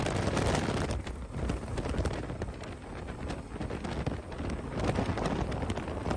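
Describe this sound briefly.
Heavy wind buffeting on the microphone over steady road and vehicle noise at highway speed, with irregular gusts that dip and swell.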